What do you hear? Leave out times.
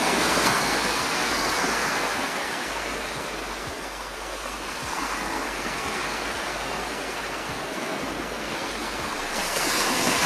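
Small Mediterranean waves breaking and washing up a sandy beach.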